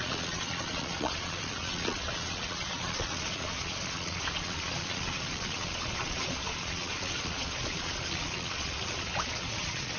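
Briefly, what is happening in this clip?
Steady trickling and splashing of running water into a koi pond.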